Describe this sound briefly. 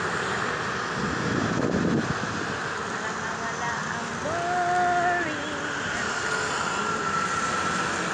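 Steady road traffic noise from a busy street.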